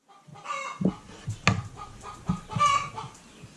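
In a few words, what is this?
chicken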